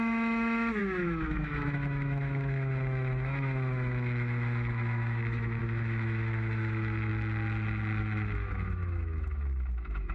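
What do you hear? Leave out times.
Two-stroke 50cc engine of an MBK Mach G racing scooter with a Metrakit kit at high revs, its pitch dipping for corners and climbing again.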